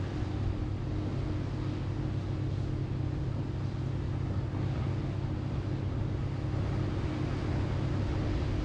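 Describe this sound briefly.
A steady mechanical hum under a rushing, wind-like noise, unchanging throughout.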